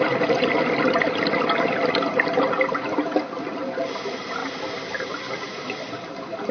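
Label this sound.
scuba bubbles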